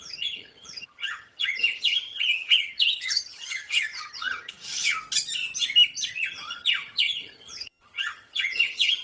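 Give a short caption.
Samyong songbird singing gacor in fast 'tembak' style.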